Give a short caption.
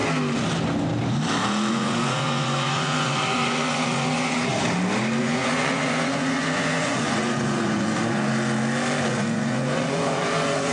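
Lifted mud-bog trucks on oversized tyres driven hard through a mud pit, engines revving high, their pitch dropping sharply and climbing again several times as the trucks bog down and pull through, with the spray of thrown mud and water.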